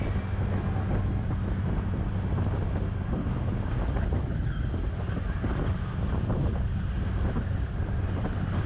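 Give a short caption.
Small motorcycle riding on a highway: steady wind buffeting the microphone over the engine's constant hum, with car traffic alongside.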